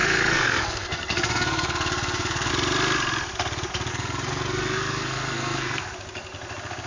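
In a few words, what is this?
scooter engine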